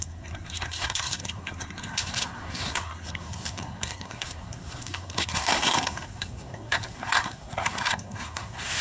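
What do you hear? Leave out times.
Irregular plastic and metal clicks and rattles from a disassembled Lexus door lock actuator being handled and pried at its lever and housing with a small screwdriver, over a steady low hum.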